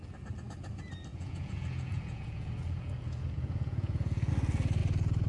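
Motorcycle engine drawing near and passing, a low pulsing engine note that grows louder and peaks near the end.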